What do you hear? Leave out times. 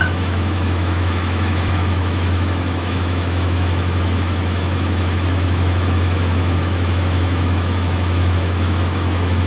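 A steady low hum.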